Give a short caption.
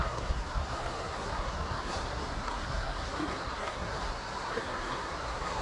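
Steady wind noise rumbling on the microphone over the rush of fast-moving channel current.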